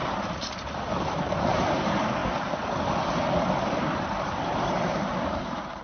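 Golf carts driving fast over loose gravel, their tyres churning it up, heard as a steady rushing noise mixed with wind on the microphone. The noise cuts off just before the end.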